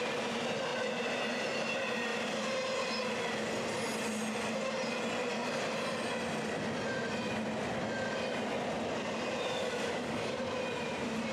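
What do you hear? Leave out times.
Double-stack intermodal container cars of a freight train rolling past, a steady loud rumble of steel wheels on rail with clickety-clack. Short, high wheel squeals come and go throughout.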